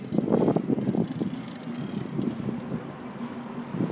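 Bicycle being ridden along a paved street: rumbling rattle of tyres and frame with wind noise, loudest in the first second and then quieter.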